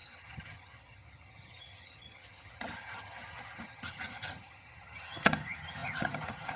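Hand-forged belt knife being drawn from its leather sheath: leather and steel rubbing and scraping, with one sharp click about five seconds in.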